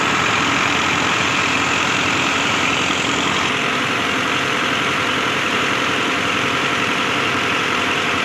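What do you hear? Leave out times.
Belarus tractor diesel engine running steadily on a stationary stand, belt-driving a grain mill through a line shaft.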